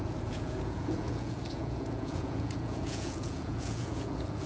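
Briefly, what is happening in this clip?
Combine harvester's diesel engine and machinery running steadily as the machine moves through a corn field, a continuous low hum.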